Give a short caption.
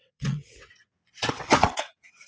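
Stiff white cardboard phone box being handled and pulled open right at the microphone: sharp crackling, snapping and scraping of card and paper in several short bursts with quiet gaps between.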